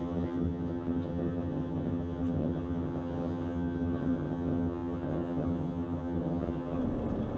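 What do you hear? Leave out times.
Pilatus PC-12's single turboprop engine and propeller heard from inside the cockpit: a loud, steady drone through the final approach and the rollout on the runway.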